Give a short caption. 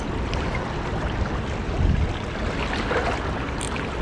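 Steady wind and water noise, swelling briefly a few times.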